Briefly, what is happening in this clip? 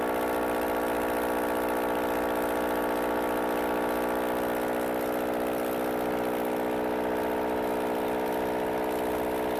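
Freshly rebuilt Honda D16Y8 1.6-litre SOHC VTEC four-cylinder engine idling steadily on its first run after the rebuild. It is a loud, even drone with no change in speed.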